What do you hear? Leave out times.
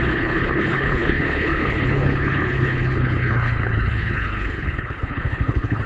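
Honda CRF250 Rally's single-cylinder four-stroke engine riding under way. Its pitch climbs and drops several times as the bike accelerates, changes gear and slows.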